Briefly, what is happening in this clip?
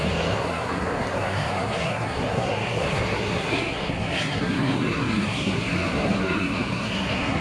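Propane weed burner torch burning steadily: a loud, continuous rushing of the flame, its tone slowly sweeping up and down.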